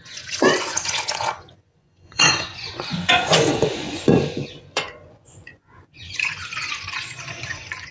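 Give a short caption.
Water poured from a steel bowl onto rice in a pressure cooker, in several separate splashing pours, with a few clinks of steel on steel.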